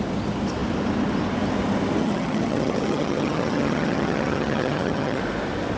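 Steady outdoor background noise, a low even rumble with no distinct events.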